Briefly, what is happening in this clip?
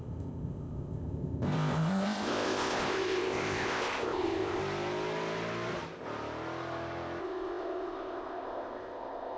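2016 Ford Mustang GT's 5.0 V8 launching hard and accelerating through the gears on a quarter-mile drag pass, heard from inside the car: the engine pitch climbs and drops back at each upshift.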